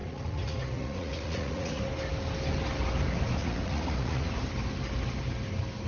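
Steady low rumble with a constant thin hum, and over it a few faint irregular clicks and creaks from the hand-pumped hydraulic jack of a 55-gallon drum lifter raising a loaded steel drum.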